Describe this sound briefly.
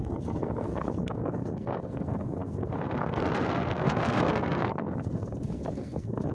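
Wind buffeting the microphone, a steady noise throughout, with crackling rustles of dry, rough grass being pushed through.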